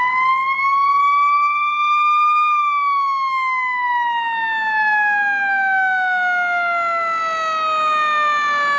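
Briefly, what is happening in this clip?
Fire truck siren on a KME rearmount ladder truck responding to a call, over the truck's engine and road noise. The wail rises.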